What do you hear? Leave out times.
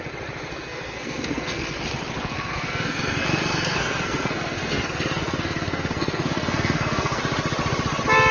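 Motorcycle engine running steadily while riding, with a fast, even beat.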